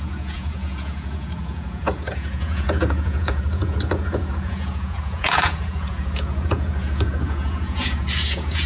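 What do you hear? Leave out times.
Scattered small clicks and knocks of hands refitting the cleaned water inlet filter and hose on a Samsung washing machine.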